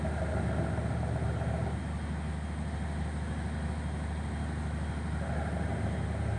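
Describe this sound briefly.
Heavy diesel engine of a steel fishing boat running steadily.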